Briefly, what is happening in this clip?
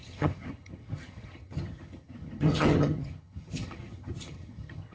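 Irregular knocks and thumps of movers handling a load on a staircase.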